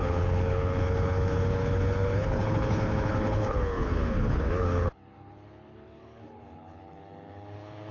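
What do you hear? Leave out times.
Motorcycle engines, a Kawasaki Ninja 300 parallel twin and a modified Honda Titan 160 single, accelerating hard from a standing start, the whine climbing and dropping back at each upshift, about five shifts.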